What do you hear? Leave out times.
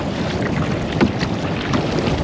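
Water lapping and dripping around a paddled kayak.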